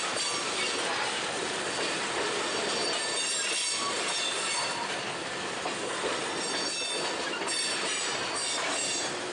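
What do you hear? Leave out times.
Freight train tank cars rolling past, steel wheels clicking over the rail joints.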